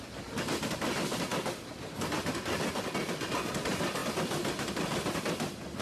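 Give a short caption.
Freight cars rolling past at close range: a loud, continuous rattle and clatter of steel wheels on the rails.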